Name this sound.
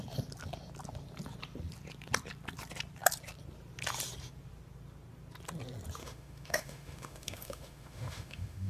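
dog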